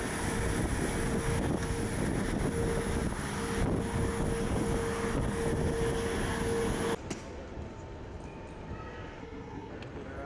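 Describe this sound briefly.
Airport apron noise from parked jet airliners: a steady engine rumble with a thin high whine, and wind on the microphone.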